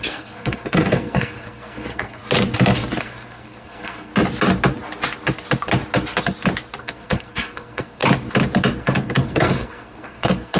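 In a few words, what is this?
spoon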